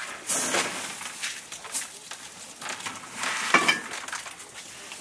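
Dry maize kernels being handled by hand on round trays: scattered rustling and clicking, with a few sharper knocks.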